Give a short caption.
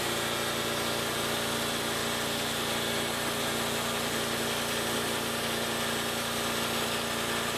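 Portable bandsaw mill running steadily under load, its band blade cutting lengthwise through a mesquite log with a constant motor hum and saw hiss.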